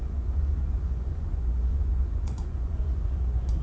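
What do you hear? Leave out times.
Steady low hum of room noise.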